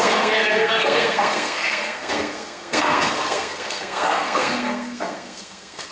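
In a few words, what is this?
knock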